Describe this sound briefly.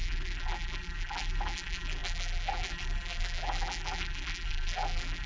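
Scattered light clicks and taps from a phone being handled and keyed at the desk, with a few faint short beeps, over a steady low room hum.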